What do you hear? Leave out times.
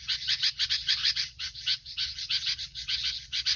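Sooty-headed bulbuls (bông lau) calling.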